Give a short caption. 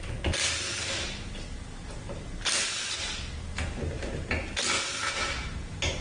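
Hand tools and sockets being handled against metal: irregular sharp clicks, clinks and short scraping rattles, about a dozen over the span.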